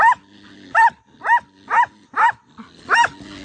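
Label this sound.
dog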